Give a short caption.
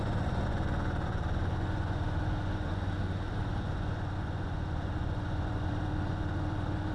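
Yamaha Roadliner's big air-cooled V-twin running steadily under way, with a constant rush of wind noise.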